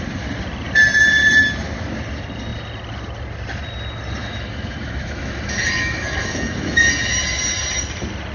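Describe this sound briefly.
Freight train tank cars rolling past with a steady low rumble, their wheels squealing high-pitched in several short bouts. The squeal comes from the wheels grinding through the turnout and curve into a siding.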